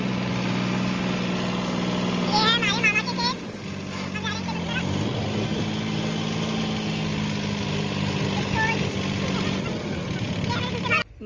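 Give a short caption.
Diesel tractor engine running steadily under way, heard from the seat beside the driver. Its pitch shifts a few times as the engine speed changes.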